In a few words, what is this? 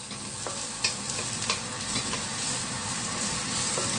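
stir-frying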